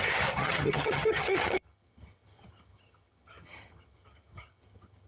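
A dog giving four or five short, high yips over a steady rushing noise, which cuts off abruptly under two seconds in; after that only faint scattered rustles and taps.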